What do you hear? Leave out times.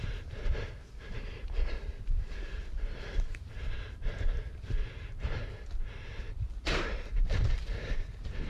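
A runner panting hard, quick breaths repeating in a steady rhythm, over the thud and rustle of running footfalls.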